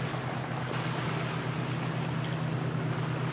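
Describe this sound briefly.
A motorboat's engine running steadily, a low even hum, over the hiss of wind and small surf breaking on the beach.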